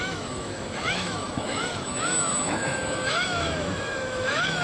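Electric motor and propeller of a Dynam Hawker Hurricane RC model plane taxiing on grass, its pitch rising and falling again and again with short throttle blips, then one longer, lower sweep and a last rise near the end.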